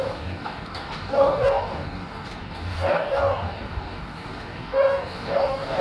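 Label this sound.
dog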